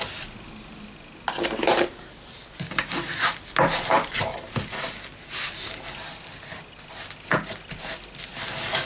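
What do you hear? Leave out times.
Hands sliding, rubbing and pressing layers of cardstock and patterned paper on a craft mat as a layer is nudged straight.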